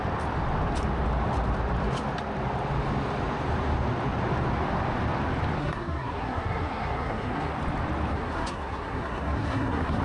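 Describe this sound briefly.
Steady highway traffic.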